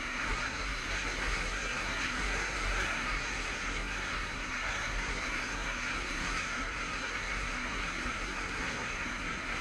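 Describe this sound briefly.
Motorcycle riding along at road speed, heard as a steady wind rush and buffeting on the mounted camera's microphone over the bike's running.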